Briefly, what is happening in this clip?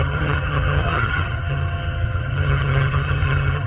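Yamaha YXZ1000R side-by-side's three-cylinder engine running under load while driving, its pitch rising and falling repeatedly as it accelerates and eases off.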